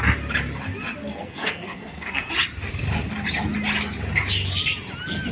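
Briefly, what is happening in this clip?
A group of monkeys calling: many short squeaks and chirps that rise and fall, mixed with sharp, abrupt calls throughout.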